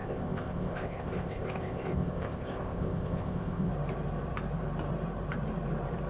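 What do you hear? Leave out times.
Steady low mechanical hum of commercial kitchen equipment, with a few light clicks scattered through it.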